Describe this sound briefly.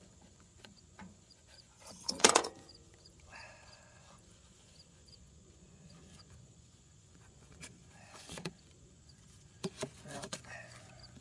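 Metal tools and the oil filter clinking and knocking as the spin-on oil filter of an air-cooled standby generator engine is taken off.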